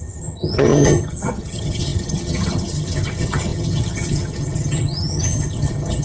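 Tap water running into a stainless-steel sink and splashing over a plucked pigeon carcass as it is rinsed by hand. The water comes on with a sudden loud splash about half a second in, then runs steadily.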